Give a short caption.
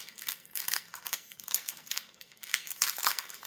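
Foil wrapper of a Magic: The Gathering collector booster pack crinkling as it is handled and opened.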